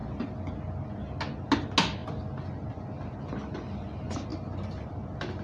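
Several sharp clicks and knocks of hard plastic being handled over a steady low hum. The loudest pair comes about one and a half seconds in.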